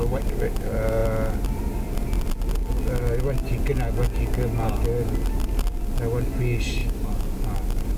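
Steady low drone of a moving car's engine and tyres heard inside the cabin, with a person's voice coming and going over it.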